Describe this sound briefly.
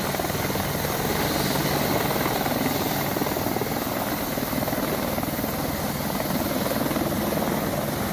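AH-64D Apache attack helicopter lifting off and hovering low, its rotor and twin turboshaft engines running loud and steady.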